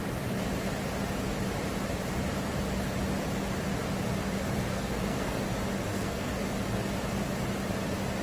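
Roar of a flood-swollen stream rushing in white water through a rocky gap, steady and unbroken, with a low steady hum running through it.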